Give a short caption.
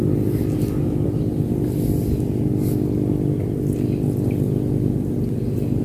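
Boat engine running at a steady idle, an even low hum.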